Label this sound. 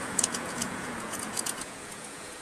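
fuel door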